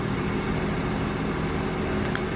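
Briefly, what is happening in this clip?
2021 Porsche Cayenne's turbocharged V6 running at a steady, raised cold-start idle.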